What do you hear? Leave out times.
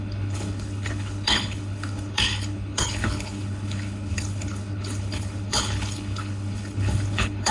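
Metal spoon stirring minced chicken and fried vegetables in a glass bowl.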